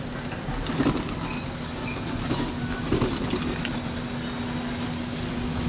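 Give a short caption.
A flock of domestic pigeons feeding on scattered grain.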